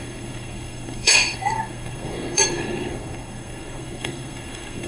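Stemmed wine glasses clinking together in a toast: a few sharp clinks, each ringing briefly. The loudest comes about a second and a quarter in, and there are fainter taps near the end.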